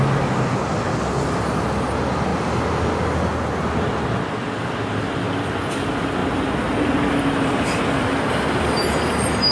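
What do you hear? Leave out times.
Road and wind rumble from a vehicle driving along beside a MARTA articulated bus.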